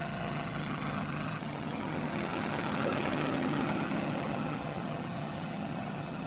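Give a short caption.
Truck engines running as lorries drive past, a steady low engine hum with road noise.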